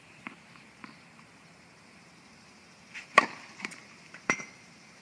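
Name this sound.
tennis ball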